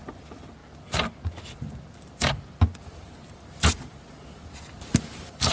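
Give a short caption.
Crumbly chalk-like material crushed between fingers in a paper cupcake liner, a dense crackling crunch.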